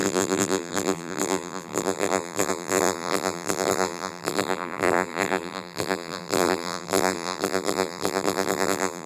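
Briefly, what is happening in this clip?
Fireworks.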